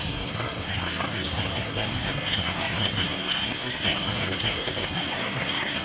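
Steady noise of sea waves breaking on the beach, with wind on the microphone and faint distant voices.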